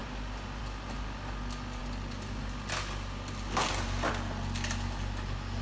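Volvo EC55D mini excavator's diesel engine running steadily at low speed. A few sharp knocks and cracks come from the machine's tracks as it moves over the container floor, the loudest about three and a half seconds in.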